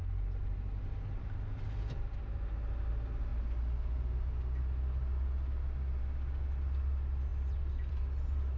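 Converted-bus motorhome driving along a road: a steady low engine and road rumble.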